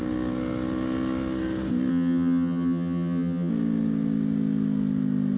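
Kawasaki ER-6N's 649cc parallel-twin engine running loud and steady through an SC Project aftermarket exhaust at highway speed, pitch climbing slightly. About one and a half seconds in there is a brief catch and the exhaust steps louder, then the engine note slowly sinks in pitch.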